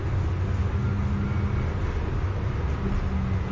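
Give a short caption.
Running noise of a Siemens S70 streetcar heard from inside: a steady low rumble of the motors and wheels on the rails, with short whining tones.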